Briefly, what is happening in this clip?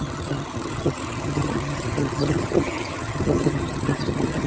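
Riding a bicycle on an asphalt path: a low, uneven rumble of tyres and wind buffeting the microphone, swelling and fading in gusts.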